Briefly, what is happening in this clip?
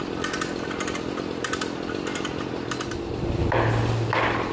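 A chainsaw revving and cutting in two long bursts.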